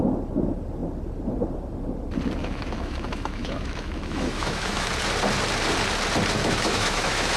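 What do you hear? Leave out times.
Thunder rumbling.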